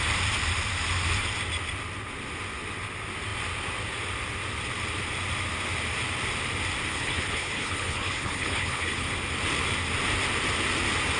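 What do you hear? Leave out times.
Steady wind rushing over the microphone of a camera on a moving motor scooter, with the scooter's engine and road noise running underneath.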